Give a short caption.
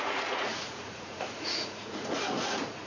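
Epson WF-2010W inkjet printer's carriage mechanism running.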